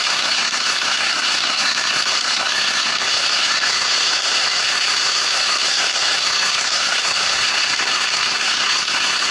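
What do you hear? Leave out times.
Mazda BT-50's 3.2-litre five-cylinder turbo-diesel engine idling steadily, heard close up with the bonnet open.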